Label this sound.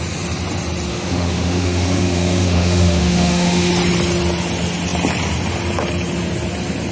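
motor vehicle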